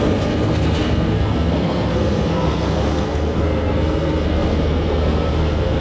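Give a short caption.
Steady engine hum and tyre and road noise of a car driving along, heard from inside the cabin.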